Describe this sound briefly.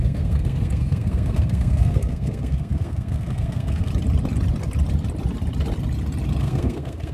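Several big cruiser and touring motorcycles running loudly, idling and revving as bikes ride past.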